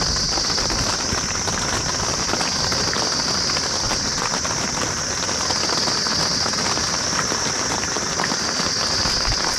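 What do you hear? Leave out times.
Steady rain on a tent.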